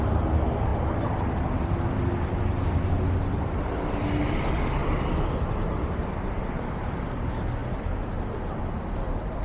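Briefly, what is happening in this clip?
City street traffic with a steady low rumble; a motor vehicle passes close by.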